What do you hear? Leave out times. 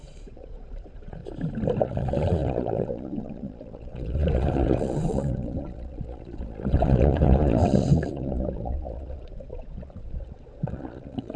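Scuba diver breathing through a regulator underwater.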